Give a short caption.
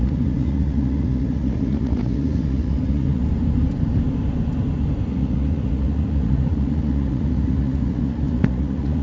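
Car driving along a road: a steady low rumble of road and engine noise, heard from inside the cabin.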